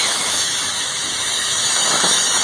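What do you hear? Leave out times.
Freight train cars rolling past close by: a steady high-pitched squeal and hiss of steel wheels on rail, with faint clacks of the wheels.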